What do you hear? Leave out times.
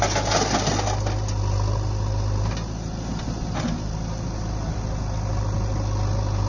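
Diesel engines of a farm tractor and a JCB backhoe loader running steadily.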